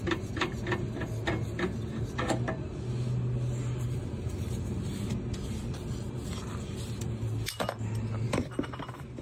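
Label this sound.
handling noise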